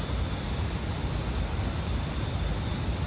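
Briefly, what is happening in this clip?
Night insects chirping steadily over a continuous hiss, with short high calls coming and going and a couple of faint knocks.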